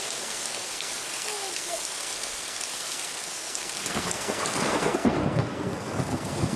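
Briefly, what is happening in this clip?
Steady rain falling.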